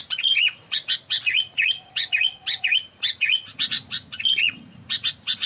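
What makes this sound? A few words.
bulbul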